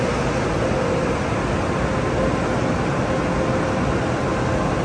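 Automatic tunnel car wash equipment running: a steady rushing noise with a faint steady hum under it.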